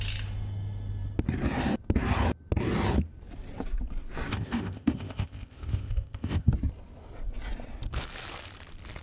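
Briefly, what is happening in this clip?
Cardboard box and packing material being handled and unpacked: irregular rustling, scraping and crinkling of cardboard, foam and plastic wrap, with sharp handling knocks.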